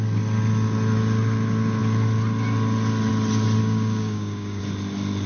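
Small outboard motor on an inflatable coach boat running steadily under way, a constant low drone that eases slightly near the end.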